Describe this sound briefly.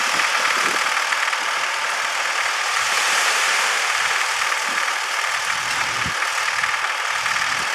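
A farm tractor's diesel engine idling steadily, heard from a distance.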